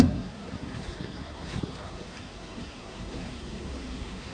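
A Jeep Wrangler door slams shut with one sharp thud right at the start. After it comes a faint, steady hum of the Wrangler's 3.6-litre V6 running at idle.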